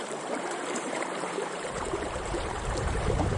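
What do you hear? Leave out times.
Steady rush and gurgle of a spate river running high after heavy rain, flowing around a wading angler, with low rumbling that comes and goes.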